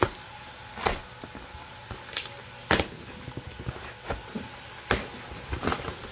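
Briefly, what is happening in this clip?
Cardboard shipping box being opened by hand.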